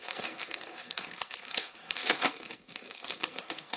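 Foil trading-card packet being torn open and its wrapper crinkled in the hands: a rapid, irregular crackling with a few louder crackles about two seconds in.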